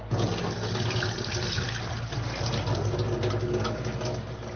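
Water running from a tap, with a low steady hum under it; it starts a moment in and cuts off just before the end.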